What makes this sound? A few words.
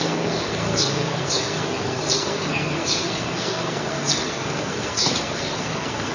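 outdoor ambience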